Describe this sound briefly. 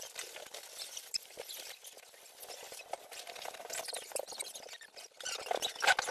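Irregular hand scraping and rubbing strokes against a wall.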